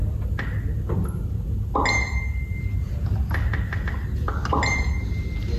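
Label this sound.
ping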